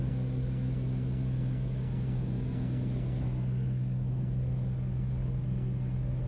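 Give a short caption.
Piston engine and propeller of a single-engine light aircraft at full takeoff power, heard from inside the cabin. It is a loud, steady drone with rushing air through the takeoff roll and climb-out.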